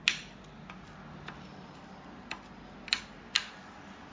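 Metal spoon clinking against a ceramic plate while stirring dyed rice: about six irregular taps, the loudest about half a second in and near the end, the last one ringing briefly.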